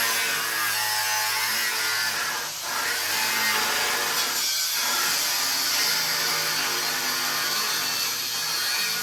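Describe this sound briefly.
Angle grinder cutting into a thick steel plate: a steady high grinding whine that holds throughout.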